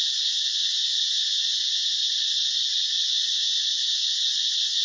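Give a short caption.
A steady, high-pitched chorus of calling animals: one unbroken drone with no low tones.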